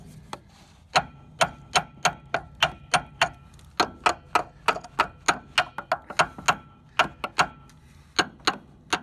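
Steady hammer blows ringing on the steel axle-shaft flange of a grain truck's rear axle, about three a second, with a short pause about half a second in and another near the end. The blows are knocking the flange and its washers loose so the axle shaft can be pulled out.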